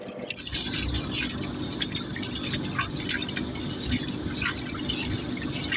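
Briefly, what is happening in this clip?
Water dripping and splashing with sharp clinks of steel pots and utensils being washed by hand.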